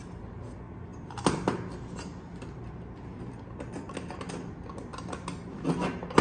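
Thin stainless steel sheet parts of a tool-free, slot-together coffee dripper being slid apart by hand: light metallic ticks and scrapes, with two sharp clinks about one and a half seconds in and two more near the end, the last the loudest.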